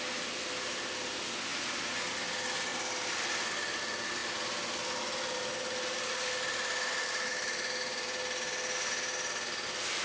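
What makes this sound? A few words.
milling machine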